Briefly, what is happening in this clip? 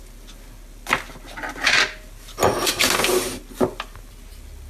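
Plastic lid being worked off a plastic yogurt tub.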